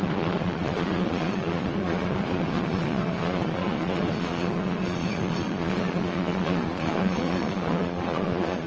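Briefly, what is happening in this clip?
Freight train with a diesel locomotive approaching and passing over a level crossing.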